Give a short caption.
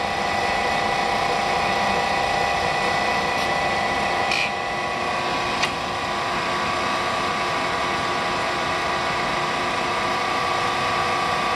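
Warner & Swasey No. 3 ram-type turret lathe running, with a steady machine whine over a mechanical din.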